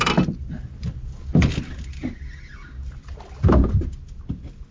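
Knocks and thumps on a small fishing boat: three short ones about two seconds apart, the last the loudest.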